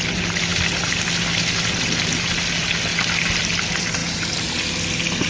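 Whole fish frying in a pan of hot oil, with a steady crackling sizzle over a steady low hum.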